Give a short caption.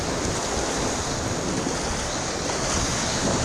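Whitewater rapid rushing and crashing close around a kayak, heard from a camera mounted low on the boat as one steady, loud wash of water noise.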